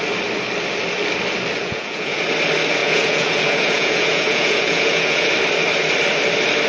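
Lynton and Lynmouth water-powered funicular carriage running up its rails on the cliff railway: a steady mechanical running noise from wheels, rails and cable gear. It grows louder about one and a half seconds in.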